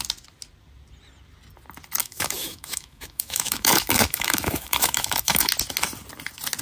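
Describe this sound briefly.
A trading-card pack's wrapper being handled and torn open.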